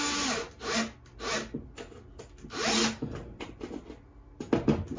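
Bosch cordless drill driver driving screws into a plywood baseboard. It runs in several short bursts: the first lasts about a second and rises in pitch as the motor spins up, and a louder burst with clicks comes near the end.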